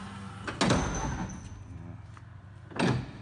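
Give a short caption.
Kia K165 light truck's diesel engine idling steadily, with four loud metal bangs of the cab and its door being shut, the first and last the loudest.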